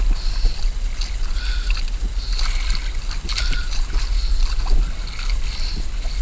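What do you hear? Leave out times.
Sea water lapping and sloshing against the hull and outrigger floats of a drifting outrigger boat, with scattered small splashes and a low steady rumble underneath.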